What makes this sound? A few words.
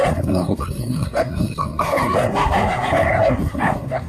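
dog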